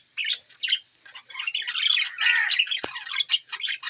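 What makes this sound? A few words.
budgerigar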